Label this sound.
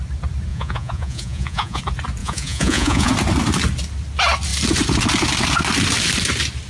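rooster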